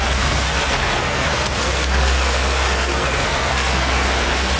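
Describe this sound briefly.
Steady rush of water flowing through a tunnel, with a low rumble underneath.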